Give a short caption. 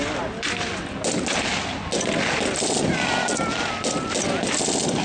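Short bursts of blank automatic fire from a British Army L7 general purpose machine gun, about seven bursts with brief gaps, mixed with shots from the other prone soldiers' rifles.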